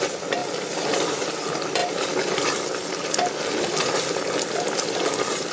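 Wooden spatula stirring mutton and potato curry in an open aluminium Hawkins pressure cooker, with a steady sizzle of the curry frying and scattered taps and scrapes of the spatula against the pot.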